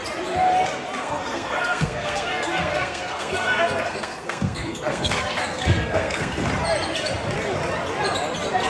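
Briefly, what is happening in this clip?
A basketball being dribbled on a hardwood gym floor, with scattered knocks from the ball.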